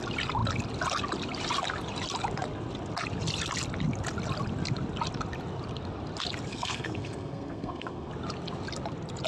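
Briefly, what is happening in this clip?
River water lapping and trickling against the side of a wooden rowboat, with irregular small splashes.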